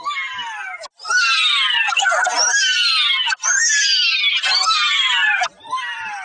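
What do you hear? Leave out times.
A character's voice crying "No!" over and over, heavily processed with audio effects.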